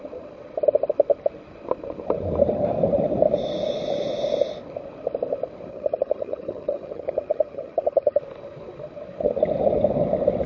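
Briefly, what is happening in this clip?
Scuba regulator breathing underwater.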